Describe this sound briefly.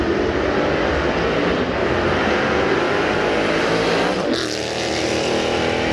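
A car engine revving hard and continuously, its pitch climbing and falling over and over with several sudden drops as the revs are cut and built again.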